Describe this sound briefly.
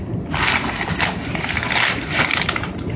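Gift-wrapping paper crinkling and tearing as a Chihuahua rips into a wrapped present, in several bursts.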